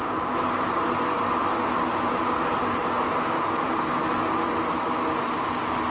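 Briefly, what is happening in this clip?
Montreal Metro Azur rubber-tyred train heard from inside the car while running between stations: a steady, loud rumble and hum from the tyres and traction motors.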